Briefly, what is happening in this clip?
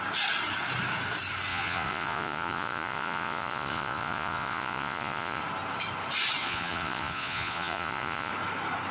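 Railway track-tamping machine running: a steady engine and hydraulic drone with a constant whine.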